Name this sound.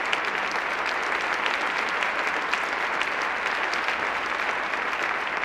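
applause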